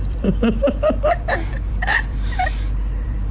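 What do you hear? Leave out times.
Steady low room hum.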